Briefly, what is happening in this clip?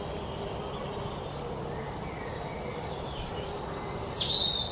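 Birds chirping: short, high calls scattered over a faint steady outdoor background.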